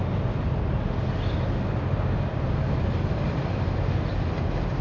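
Wind buffeting the microphone: a steady low rumble with a hiss above it.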